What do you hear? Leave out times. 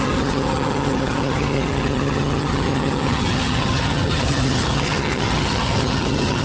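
Motor-driven forage chopper running steadily while whole corn plants are fed into it to chop them for silage. Its steady hum dips briefly in pitch a few times as the stalks load it.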